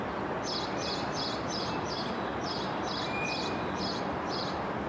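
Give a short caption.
Steady outdoor rumble with a low hum, and scattered short high chirps.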